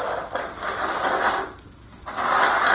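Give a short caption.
Small upside-down terracotta flower pots being slid and shuffled across a hardwood floor, shell-game style: a rough scraping and grinding in two stretches.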